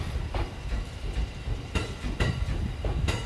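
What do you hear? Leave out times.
JR East 209 series 500 electric train rolling slowly through depot trackwork.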